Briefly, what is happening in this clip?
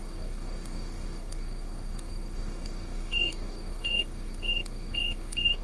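Carbon Cub FX-3's engine and propeller running steadily at low power during the landing rollout.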